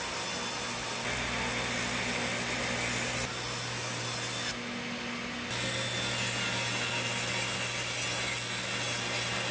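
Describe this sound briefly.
A power tool working wood, running continuously with a steady machine hum under the noise of the cut or sanding; its tone shifts abruptly a few times.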